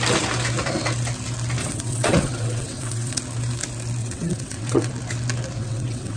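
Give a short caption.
Quesadilla sizzling in an oiled pan, with two sharp knocks against the pan and a steady low hum underneath.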